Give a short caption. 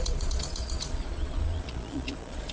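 Outdoor ambience.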